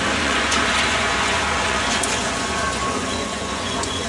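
Steady street noise off wet pavement: an even hiss with a constant low engine hum from traffic beneath it.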